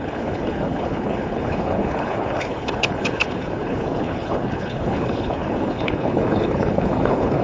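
Steady rushing noise of a bicycle ridden along a paved road, wind and tyre noise together, with a few light clicks about two and a half seconds in.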